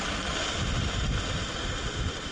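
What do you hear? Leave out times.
Steady hiss of steam venting from an OMEALS flameless self-heating meal pouch as its heater pack reacts, slowly fading. Low gusts of wind rumble on the microphone.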